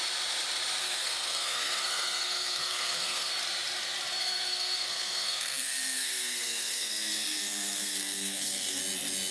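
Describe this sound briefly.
Electric angle grinder grinding a steel bar, throwing sparks.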